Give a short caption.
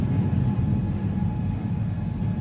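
An ETR 425 Jazz electric multiple unit arriving at an underground platform. Its rumble builds as it comes out of the tunnel.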